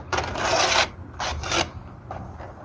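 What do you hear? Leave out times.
Plastic roof panels of a model locomotive shed being handled and set onto the frame.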